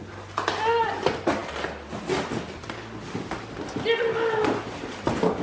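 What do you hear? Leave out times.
Large cardboard shipping boxes being handled and pulled open, with flaps and tape rustling and several sharp knocks. Short raised voices call out over the handling.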